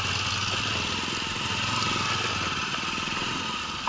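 Motorcycle engines running steadily at low speed, the low pulsing of the firing strokes continuous throughout.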